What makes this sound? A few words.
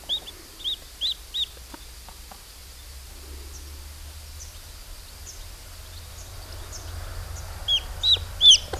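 chick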